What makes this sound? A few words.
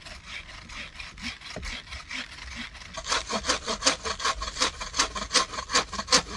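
hand saw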